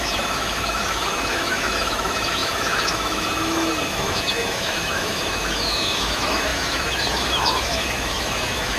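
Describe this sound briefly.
Outdoor ambience of many small birds chirping and frogs calling by the water.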